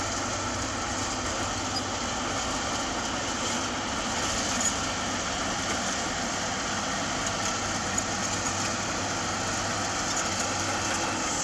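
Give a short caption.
Diesel engine of an SD16E crawler bulldozer running under load as it pushes soil, a steady low drone.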